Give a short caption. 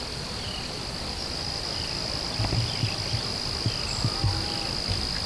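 A steady, high-pitched insect trill.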